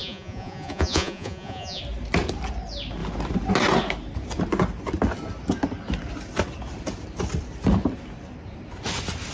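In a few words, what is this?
packaging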